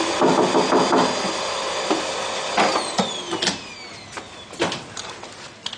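A quick run of about five sharp knocks, then scattered clicks and clatter over a steady hiss that fades out, with a faint falling whine in the middle.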